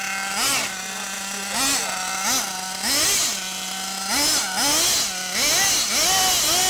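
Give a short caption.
Glow-fuelled nitro engine of an RC buggy idling between throttle blips.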